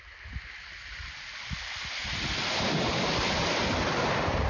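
Small waves washing onto a shingle beach, swelling from about two seconds in and holding. Wind buffets the microphone underneath.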